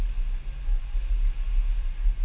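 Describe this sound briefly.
Engine of a paddlewheel excursion boat running as it passes close by, a steady low rumble.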